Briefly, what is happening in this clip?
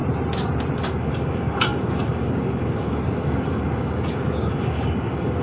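Interior of a Mercedes-Benz Citaro diesel bus with the engine idling steadily while the bus stands still.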